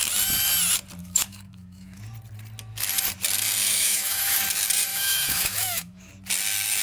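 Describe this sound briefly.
Cordless drill with a long masonry bit boring holes into a painted concrete block wall.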